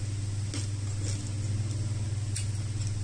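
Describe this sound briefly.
Scattered small clicks and smacks of someone chewing food eaten by hand, over a steady low hum.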